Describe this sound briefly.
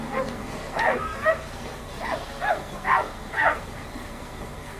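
Newborn Golden Retriever puppies squeaking while they nurse.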